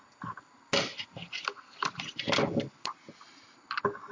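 A 3D-printed plastic part knocking and clacking against its perforated print-bed plate and a wooden board as it is handled and worked loose, with its supports being taken off. The sharp knocks come irregularly, the loudest about a second in.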